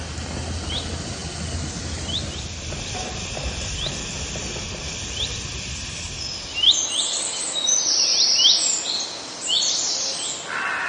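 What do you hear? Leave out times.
Birds chirping.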